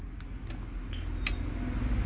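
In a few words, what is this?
vehicle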